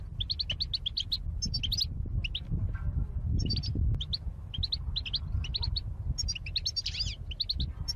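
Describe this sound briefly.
European goldfinch singing: a long, unbroken twittering of rapid, short high notes, with a low rumble underneath.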